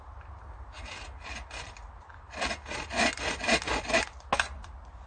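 Folding bow saw cutting a small log, in quick back-and-forth strokes. A few light strokes start about a second in, then a louder run of rapid strokes follows, and the sawing stops about five seconds in.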